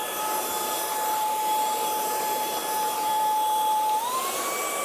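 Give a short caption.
MOOSOO K17 cordless stick vacuum with its powered roller head running over a carpet rug.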